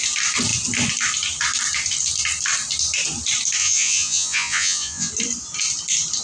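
Battered chicken pieces deep-frying in hot oil in a stainless steel pan: a dense sizzle with many crackling pops, thinning and fading as the pieces are lifted out of the oil with tongs.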